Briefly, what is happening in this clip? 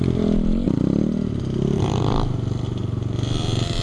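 Kawasaki KLX D-Tracker's single-cylinder four-stroke engine held on the throttle through a circle wheelie, its pitch rising and falling as the throttle is worked.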